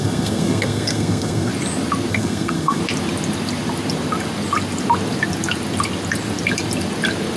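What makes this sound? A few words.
dripping water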